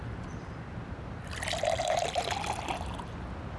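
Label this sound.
pouring liquid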